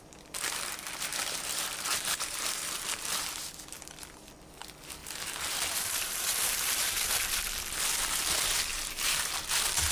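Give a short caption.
Crinkling and rustling of something being handled, with two sharp clicks late on.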